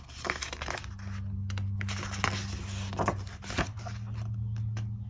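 Pages of a paper book being handled and turned: rustling and scraping with several sharp clicks. A low steady hum comes in about half a second in and runs underneath.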